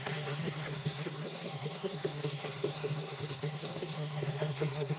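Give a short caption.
YardBird chicken plucker running: its electric motor turns the rubber-fingered feather plate with a steady hum while water sprays and splashes inside the stainless steel tub.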